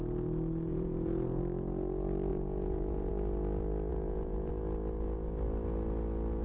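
CFMoto 400NK's parallel-twin engine pulling in gear, its pitch rising over the first three seconds and then holding steady at cruising speed. A steady low wind rumble on the microphone lies underneath.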